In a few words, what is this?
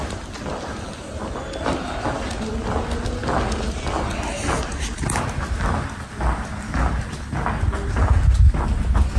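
footsteps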